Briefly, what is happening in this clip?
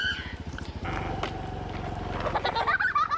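A vehicle engine idling close by, a fast, even low throb, with brief voices and exclamations over it.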